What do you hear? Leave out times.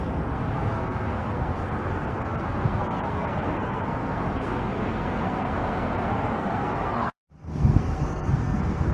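Jet engine roar of a Boeing 777 airliner passing low on landing, settling into a steady, slowly fading rumble as it touches down and rolls out.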